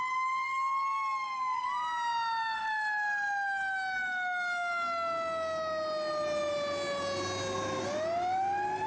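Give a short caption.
Emergency vehicle siren wailing loudly: each cycle rises quickly and falls away slowly, about five cycles that get shorter as it goes.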